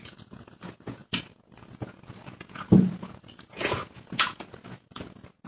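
Close-miked eating by hand: wet chewing and lip smacks, with fingers squishing soft rice-and-lentil khichdi against steel plates. There is a dull thump about two and a half seconds in.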